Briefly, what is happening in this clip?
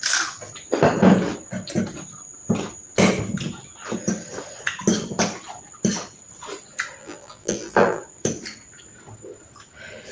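Eating sounds of noodles being eaten: close mouth sounds of chewing and smacking, with spoons and forks clicking on ceramic bowls.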